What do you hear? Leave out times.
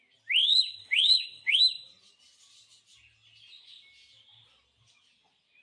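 Common hill myna calling.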